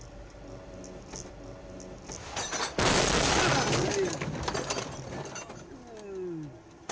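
Head-on car collision about two and a half seconds in: a sudden loud crash of crunching metal and breaking glass that fades over a couple of seconds. Before it, the steady running of the car on a wet road.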